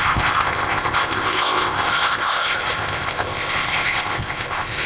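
Packaging rustling and crinkling as it is handled and unwrapped, in short irregular crackles that are loudest about one and a half seconds in and again around two and a half seconds.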